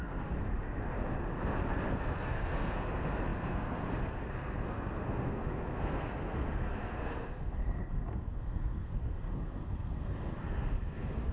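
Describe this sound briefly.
Paraglider's variometer beeping in short tones that step up and down in pitch, the climb tone that signals rising air, over loud, steady wind rushing across the microphone in flight.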